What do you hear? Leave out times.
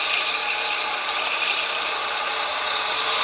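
Racing go-kart running at speed, heard from on board: a steady mechanical whirring and rattling whose pitch rises and falls gently through the corners.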